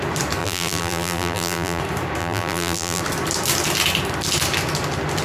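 Bubble wrap and a plastic sleeve crinkling in several short bursts as they are handled, the busiest stretch about halfway through. Under it runs the steady noise of an electric fan.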